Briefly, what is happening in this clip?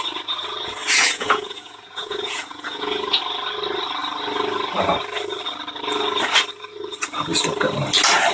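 Compressor pump running steadily with an even, repeating pulse as it holds vacuum on a wing layup in a vacuum bag.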